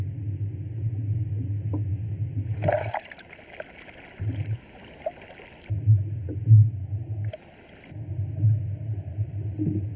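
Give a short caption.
Swimming-pool water.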